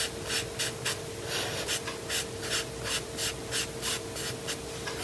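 Compressed charcoal stick scratching on drawing paper in short, quick, repeated strokes, about three a second, as dark stripes are reinforced; faint.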